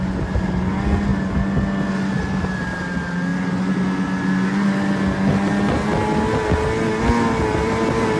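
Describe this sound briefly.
Snowmobile engine running steadily under way on a trail, its pitch rising a little and dropping back a couple of times.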